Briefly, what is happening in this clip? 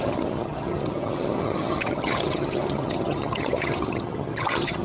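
A small hooked fish splashing and thrashing at the water's surface while it is played on a fly rod.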